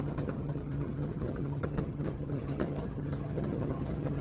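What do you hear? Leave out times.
A flock of feral rock pigeons cooing in a low continuous murmur, with scattered short sharp taps as they peck at food on the concrete.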